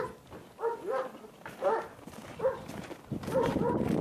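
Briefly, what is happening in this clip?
A farm dog barking repeatedly in short runs of barks, among people's voices.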